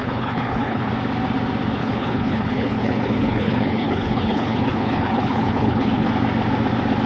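Diesel locomotives of an approaching freight train running at a distance: a faint, steady engine drone that grows slowly louder as the train nears.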